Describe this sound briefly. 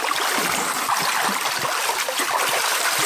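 Water splashing and sloshing, irregular and continuous, as a person wades chest-deep through a stream pool and churns the water with her arms.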